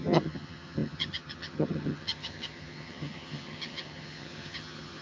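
Gull calling overhead in flight, a few short calls at uneven intervals.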